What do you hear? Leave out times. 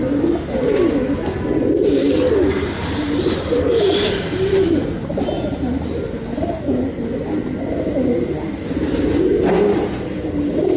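Several domestic pigeons cooing continuously, their low coos overlapping one another.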